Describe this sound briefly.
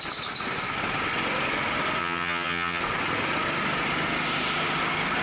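Go-kart with Honda GX200 single-cylinder four-stroke engines running at speed, a steady drone. About half a dozen short tyre squeals come as it goes through corners.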